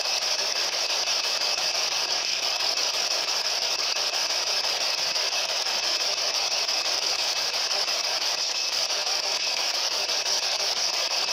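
P-SB11 spirit box sweeping through radio frequencies, giving a loud, steady static hiss chopped by a rapid, even flutter as it steps from channel to channel.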